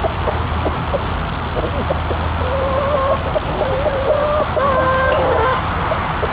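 A flock of chickens clucking as they feed, many short calls with several longer drawn-out calls between about two and a half and five and a half seconds in.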